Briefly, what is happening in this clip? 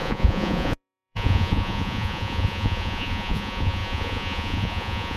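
A DEMU diesel multiple unit running at speed, heard from inside: a steady low engine hum under continuous rail and wind noise.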